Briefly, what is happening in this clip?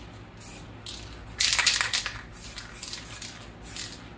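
Aerosol spray paint can hissing in many short bursts.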